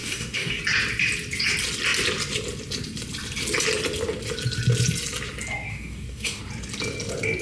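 Water running and splashing, with scattered light clinks and knocks.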